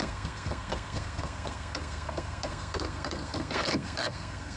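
Gear shift knob of a 2010 Mazda CX-7 being unscrewed by hand from the shifter's threaded shaft: irregular light clicks and ticks as it turns, with two louder rattling clicks about four seconds in as it comes off the shaft.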